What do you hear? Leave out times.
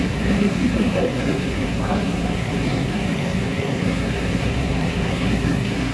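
Indistinct voices of people praying aloud over a steady low hum.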